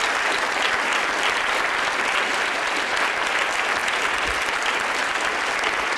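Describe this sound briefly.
Audience applauding, a dense, steady clapping of many hands held at an even level.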